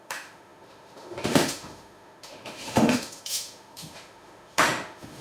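A new stick vacuum's cardboard box and packing being opened and handled: a string of separate rustles and knocks with short pauses between, about half a dozen, the loudest near the end.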